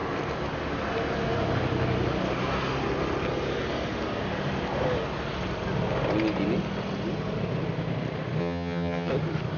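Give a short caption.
Motor vehicle engines running steadily, a continuous traffic-like drone, with voices in the background.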